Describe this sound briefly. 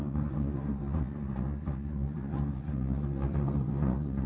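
Steady low rumble of the Salève cable car cabin travelling along its cable, with light clicks and rattles scattered through it.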